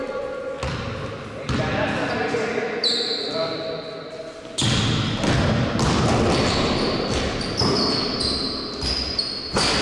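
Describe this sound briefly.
Basketball game on a wooden-sounding gym floor: a ball bouncing in repeated sharp knocks as players dribble, mixed with short high squeaks of shoes on the court and players' voices.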